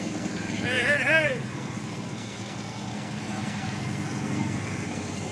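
Car engines running at a slow crawl as classic convertibles roll past in a parade, with a person's short whooping cheer about a second in.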